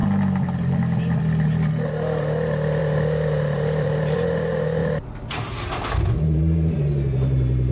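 A Ferrari 458 Italia's V8 idling steadily just after starting, cut off abruptly about four and a half seconds in. Then a Nissan GT-R's twin-turbo V6 fires up with a short rev flare and settles to a fast idle.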